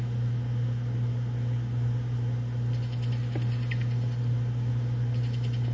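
Steady low hum throughout, with a cricket chirping twice in fast high-pitched trills: once about three seconds in and again about five and a half seconds in, each lasting about a second and a half.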